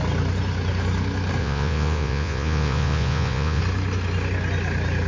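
Powertrac tractor's diesel engine running steadily while it pulls a rotavator through a muddy paddy field, a constant low hum.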